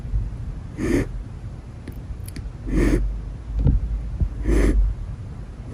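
Frightened tabby kitten hissing again and again: about four short, breathy hisses, roughly two seconds apart, with a sharp click about four seconds in. The hissing is a defensive threat from a scared kitten.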